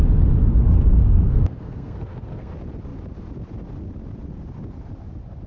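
Wind buffeting a truck-roof-mounted camera's microphone at driving speed, a heavy low rumble of wind and road noise. About one and a half seconds in it cuts off abruptly to a much quieter steady rushing noise.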